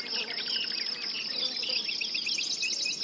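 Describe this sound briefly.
A continuous high-pitched insect trill, with many birds chirping and calling over it in quick falling notes.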